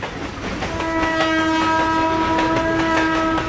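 Train horn sounding as the train runs along the track. One held blast starts about half a second in and stops shortly before the end, over the rumble and regular clicking of the wheels on the rails.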